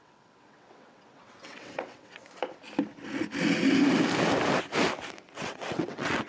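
Handling noise: irregular rubbing and scraping on fabric with several sharp knocks, starting about one and a half seconds in and densest near the middle.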